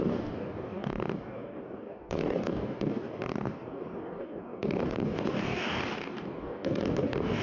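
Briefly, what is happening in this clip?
A 90-shot fireworks cake firing.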